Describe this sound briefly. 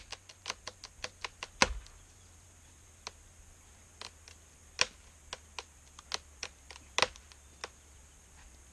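Axe chopping into a tree trunk.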